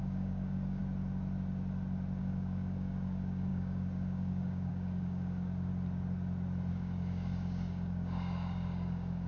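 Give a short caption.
The 2006 Toyota Corolla's 1ZZ-FE four-cylinder engine idling steadily, loud because the muffler has snapped off, heard from inside the cabin.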